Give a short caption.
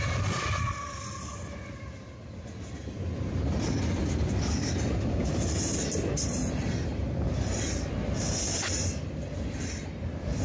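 CSX freight train led by a GE ES44AC-H diesel locomotive approaching with a steady engine rumble.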